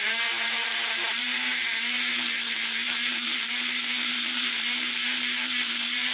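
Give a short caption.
Dremel rotary tool with a sanding drum running, grinding inside a small oven-baked clay watering can to smooth it out. A steady motor whine with a gritty sanding hiss.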